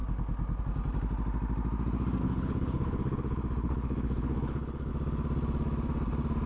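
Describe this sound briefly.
Honda CB500X parallel-twin engine running through a Mivv Suono exhaust at low riding speed, its note shifting with the throttle a few times.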